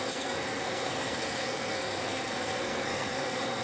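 Clausing metal lathe running steadily, its spindle spinning the aluminium workpiece, with a steady whine.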